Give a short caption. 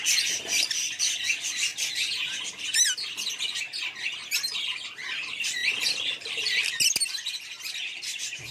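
Several Fischer's lovebirds chattering: a dense, unbroken stream of high-pitched chirps and squawks.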